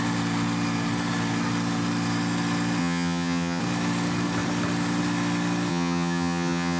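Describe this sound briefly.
Rusi Chariot 175 three-wheeler's engine running steadily under way, heard from inside the cab.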